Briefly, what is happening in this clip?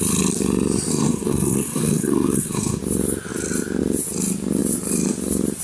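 Domestic cat purring faintly and steadily, in a continuous pulsing rumble, while being scratched and petted on the head.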